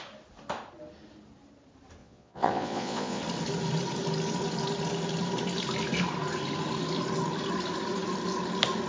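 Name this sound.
water tap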